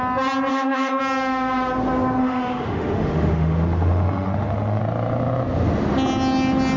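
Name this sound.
truck horn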